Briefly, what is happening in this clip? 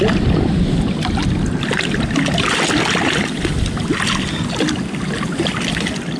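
Water lapping and small splashes around a belly boat on a pond, with many little ticks and splashes over a low wind rumble on the microphone.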